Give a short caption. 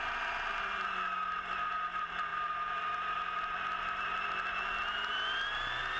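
Repco 830 V8 of a 1969 Brabham BT31 race car, heard from the cockpit at full racing volume.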